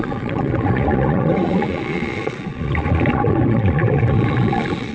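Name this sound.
scuba bubbles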